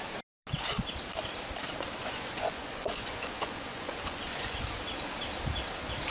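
Scattered sharp taps and knocks of wood sticks and a knife being handled on the ground, with one louder knock about three seconds in. This follows a brief total dropout about half a second in.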